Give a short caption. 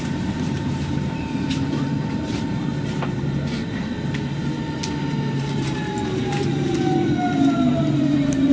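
Berlin S-Bahn electric train heard from inside the carriage: the traction motors' whine holds steady over a rolling rumble with a few clicks from the wheels.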